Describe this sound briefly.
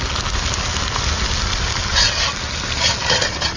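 Fish frying in hot oil in a pan, a steady sizzle.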